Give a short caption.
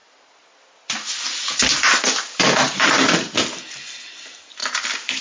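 Rustling, scuffling and clattering of a dog harness and leash being handled on a dog, with sharp clicks of the buckles and clips.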